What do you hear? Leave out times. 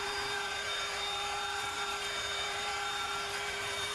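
Dirt Devil Quick Flip Pro cordless handheld vacuum running steadily with a high motor whine and a shifting rush of air as it is worked over car floor carpet.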